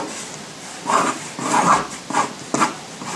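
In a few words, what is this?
pencil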